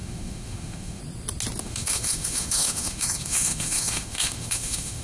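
Close handling noise: a run of rapid crackles and rustles lasting about three seconds, starting about one and a half seconds in, as a just-caught small climbing perch is handled.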